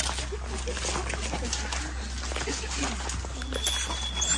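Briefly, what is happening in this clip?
Indistinct voices of people talking nearby, in snatches, over a low steady hum.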